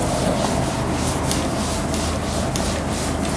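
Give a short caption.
Cloth duster wiping chalk off a blackboard in quick, irregular strokes, over a steady low hum.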